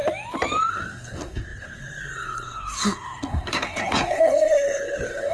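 Police siren wailing: the pitch climbs over about two seconds, falls slowly over about three, then starts climbing again near the end. A few sharp clicks and knocks sound over it.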